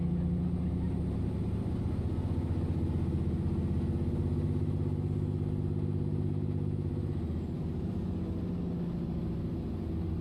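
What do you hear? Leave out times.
Mercedes-Benz Citaro O530 LE bus's 12-litre OM457hLA inline-six diesel, heard from inside the cabin, pulling hard under kickdown acceleration. Its drone jumps to a new note several times as the ZF Ecolife automatic changes gear.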